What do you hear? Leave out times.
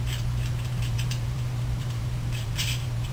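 A few light, irregular metal clicks as a nut and washer are spun by hand onto a steel rod end through a printed plastic vertex.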